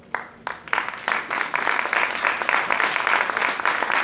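Audience applauding: a couple of separate claps, then quickly a dense, steady round of clapping.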